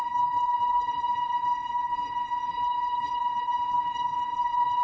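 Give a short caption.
Steady test tone from the signal generator, played through the speaker of the HMV 61-51 valve radio as it receives the modulated test signal during alignment.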